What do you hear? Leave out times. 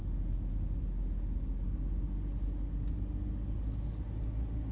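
A car driving along a forest road.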